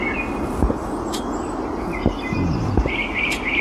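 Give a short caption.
Mobile game's outdoor ambience of birds chirping in short repeated calls, with several sharp clicks of menu buttons being tapped.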